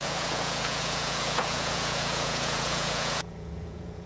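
Skateboard wheels rolling over concrete, heard close on the camera mic as a loud, steady rushing noise with a single click about one and a half seconds in. It starts suddenly just after a moment of silence and cuts off about three and a half seconds in, leaving a quieter low hum.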